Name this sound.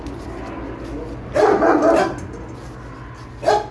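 dog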